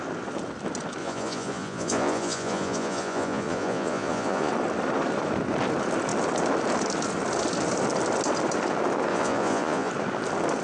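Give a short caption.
Downhill mountain bike rolling fast down a gravel track: steady tyre noise over loose stones with scattered clicks and rattles of the bike, mixed with wind rush.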